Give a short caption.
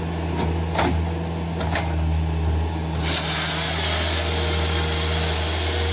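Skid steer engine running steadily at high revs to power a hydraulic grapple saw.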